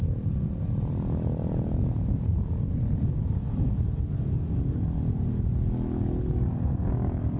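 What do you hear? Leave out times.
Boeing-Sikorsky RAH-66 Comanche helicopter in flight, its rotor and twin turboshaft engines making a steady drone.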